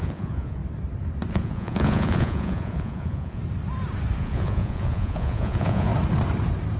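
Explosive demolition charges bringing down concrete cooling towers: a sharp blast at the start, then a few more around one and a half seconds in and a dense cluster of cracks just after, over a steady low rumble as the towers collapse.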